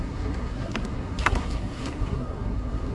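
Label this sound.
fish splashing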